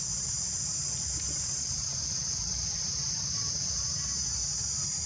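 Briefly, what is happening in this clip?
Steady, shrill insect chorus, a continuous high buzzing, over a low background rumble.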